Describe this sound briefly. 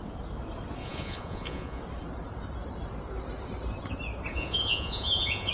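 Birdsong.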